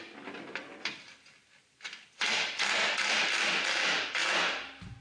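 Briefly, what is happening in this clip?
Cordless 10 mm electric impact driver hammering on a seized air-cleaner bolt. It goes in four short bursts.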